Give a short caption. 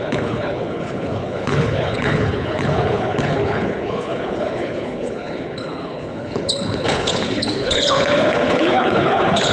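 Basketball game in an echoing gym: a ball bouncing on the hardwood court among scattered voices.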